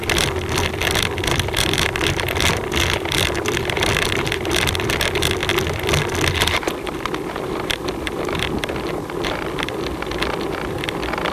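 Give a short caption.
Wind and road rumble on the microphone of a camera carried up a climb, with a steady drone and a dense rattle of vibration.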